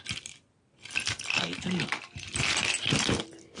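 A bundle of metal keychains, with key rings and clips, jangling and clinking as it is handled and lifted. The jangling starts about a second in and is loudest in the second half.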